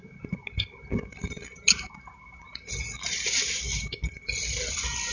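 A black plastic takeout container and fork handled close to the microphone: a few light clicks and taps, then a sustained scraping rustle of plastic starting a little past halfway as the container is lifted.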